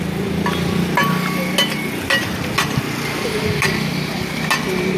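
Mason's steel trowel striking bricks, sharp ringing taps about seven times at uneven intervals, over a steady low hum.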